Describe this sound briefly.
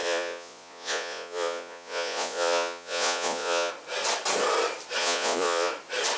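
A man breathing hard in quick, forceful breaths from the exertion of split lunges.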